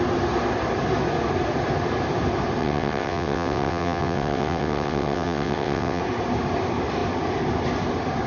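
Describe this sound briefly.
Santiago Metro AS-02 train heard from inside the car while running.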